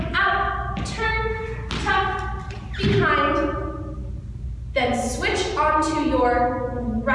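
A woman's voice speaking, with light taps and thuds of Irish dance soft shoes landing on the studio floor several times as a step is danced.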